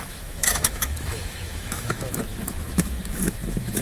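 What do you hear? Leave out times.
Scattered clicks and light knocks as fingers work at and break the dough seal around the lid of an aluminium cooking pot, over a low rumble.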